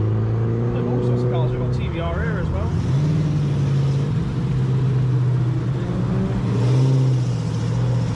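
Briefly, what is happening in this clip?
Cars accelerating past one after another on a wet road. Their engine notes rise and fall in pitch as each one pulls away, over the hiss of tyres on wet tarmac.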